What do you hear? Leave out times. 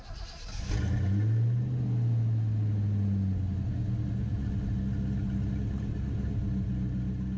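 The 5.0 V8 in a 1985 Ford Mustang LX is cranked by the starter, heard from behind at the tailpipes.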